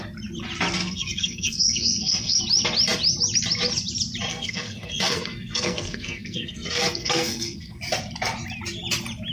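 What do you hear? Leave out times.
Day-old ducklings peeping in runs of quick, high chirps while they dabble and paddle in shallow water, with many small clicks and splashes.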